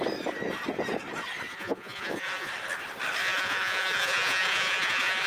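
A large flock of gulls calling over the water, many short squawks overlapping, the chatter growing denser about two and a half seconds in.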